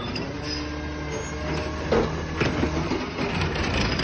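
McNeilus ZR automated side-loader garbage truck gripping and lifting a trash cart with its hydraulic arm. The truck's engine runs up steadily under the hydraulic load, with a whine, then clunks of the arm and cart from about two seconds in.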